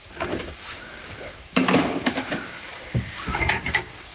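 Sound-deadening mat, frozen brittle with dry ice, being scraped and pried off a car's steel floor pan: irregular scrapes, knocks and cracks as chunks break away, the loudest just under two seconds in.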